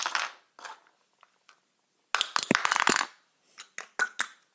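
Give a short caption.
Plastic model horses being moved about on a wooden floor: scattered clicks, taps and knocks, with three short rough scraping bursts.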